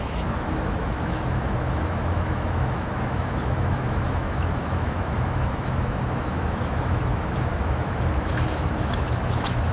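Steady low outdoor rumble with short, falling bird chirps scattered through the first part and a few faint ticks near the end.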